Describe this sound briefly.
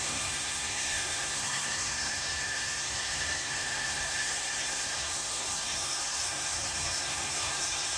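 Corded electric paddle mixer running steadily in a bucket, stirring powdered tile adhesive into water.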